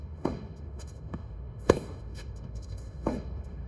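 Tennis rally: a sharp racket-on-ball strike close by just under two seconds in, with softer, more distant hits from the far end of the court about half a second in and again after about three seconds.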